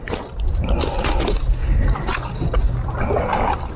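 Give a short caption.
Sea water slapping and sloshing against the hull of a paddleboard, with about six short sharp splashes and knocks spread through, over a low steady rumble.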